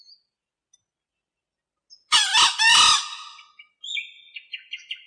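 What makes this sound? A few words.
junglefowl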